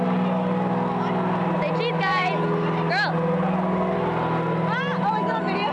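A concert crowd screaming and whooping, with many short high cries rising and falling, over a steady, held low chord from the stage sound system.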